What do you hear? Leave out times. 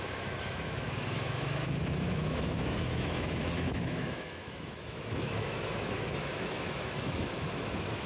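Small motorcycle taxi engine running under a pillion rider, with wind and road noise.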